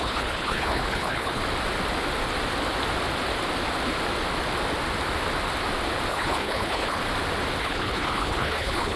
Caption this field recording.
Stream sound, On the river bank